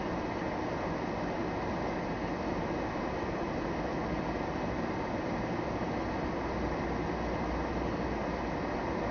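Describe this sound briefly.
Steady rumble of a car driving on a snow-covered road at about 35–40 km/h, engine and tyre noise heard from inside the cabin.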